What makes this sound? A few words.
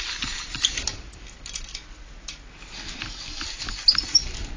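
pencil sharpener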